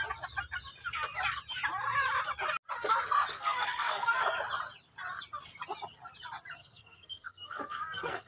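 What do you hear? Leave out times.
Backyard chickens clucking continuously.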